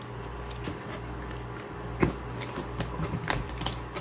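Scattered small clicks and knocks of hands working the plastic parts and wiring on an RC car chassis while forcing a tight-fitting part into place. The sharpest click comes about two seconds in, with lighter ones near the end, over a faint steady hum.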